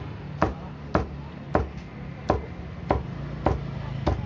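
Heavy knife chopping a whole fish into chunks on a thick round wooden chopping block: eight sharp chops at an even pace, about every half second or so. A steady low hum runs underneath.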